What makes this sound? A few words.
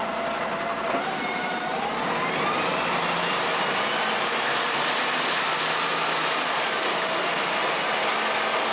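bus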